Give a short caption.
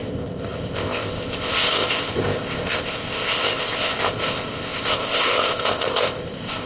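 Thin plastic disposable gloves and a plastic bag crinkling and rustling as gloved hands rub and handle a raw whole chicken, with small clicks throughout.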